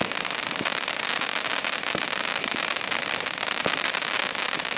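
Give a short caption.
Primed Pyrotechnics Krakatoa 500 g firework fountain burning: a steady rushing spray thick with fast crackling.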